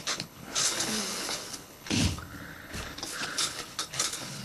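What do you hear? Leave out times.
Lacrosse stick pocket being pounded and worked by hand: irregular knocks and taps on the mesh and plastic head, mixed with scratchy rustling of the mesh.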